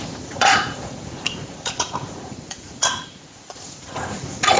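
Metal canning lids being set one by one onto the rims of glass half-pint jars: a handful of light, separate clicks and taps, metal on glass.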